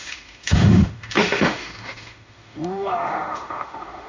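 A heavy knock followed by two sharp clinks of hard objects on the work table, then a short voice-like call that rises and falls in pitch.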